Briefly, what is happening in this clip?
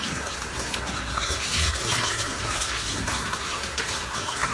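Tap water running into a sink with irregular splashing as a freshly shaved head is rinsed.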